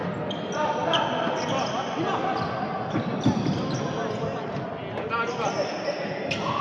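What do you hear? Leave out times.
A basketball being dribbled and bouncing on a wooden gym court during play, with indistinct voices of players and onlookers echoing in the hall.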